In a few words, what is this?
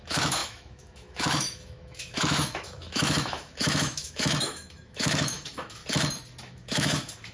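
airsoft gun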